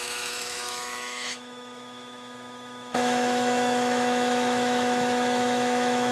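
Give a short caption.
Woodworking jointer and thickness planer running with a steady motor hum while the cutterhead shaves a wooden block, a loud rushing noise that drops away briefly now and then.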